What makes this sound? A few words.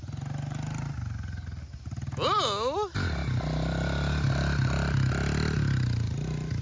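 dirt bike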